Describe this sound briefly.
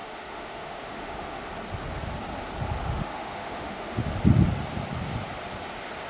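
EP2D electric multiple unit approaching from a distance: a steady running noise that grows slowly louder. Irregular low gusts of wind buffet the microphone and are the loudest moments.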